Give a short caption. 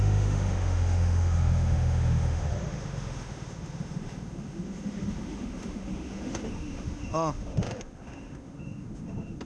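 Small outboard motor driving an inflatable boat at speed: a steady low drone with wind and water spray noise.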